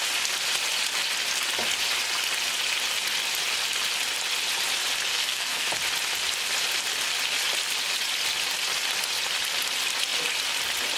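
Pork loin back ribs sizzling steadily in oil in a frying pan over high heat, with a few faint clicks as metal tongs turn the pieces.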